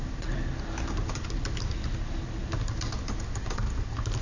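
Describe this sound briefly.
Computer keyboard typing: a faint string of irregular key clicks as two words are typed into a code editor.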